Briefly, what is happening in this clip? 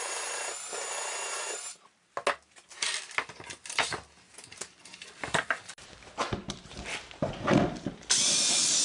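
Cordless drill boring holes through a wooden board with a wide bit.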